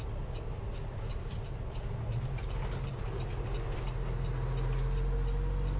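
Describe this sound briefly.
Semi truck's diesel engine running steadily while driving, with road noise; the engine note shifts up and down a few times.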